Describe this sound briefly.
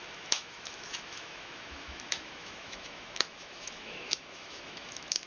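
Dried pumpkin seeds handled in a steel bowl and cracked open by hand.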